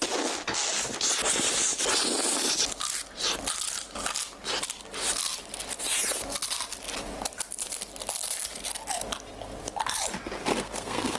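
Close-miked biting and crunching into an ice cream cone and its ice cream, many crisp crunches in quick succession as the cone is chewed.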